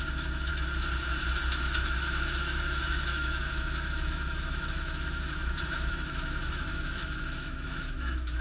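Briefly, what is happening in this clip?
Valtra A95 tractor's diesel engine running steadily, driving the Woods BB84X single-spindle rotary cutter through its PTO while mowing brush, with a steady high whine over the engine's low note.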